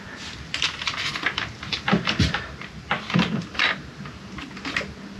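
Light, irregular clicks and knocks of a Ford Mondeo ST220's plastic in-tank fuel pump assembly and its hoses being handled, the sharpest click about three and a half seconds in.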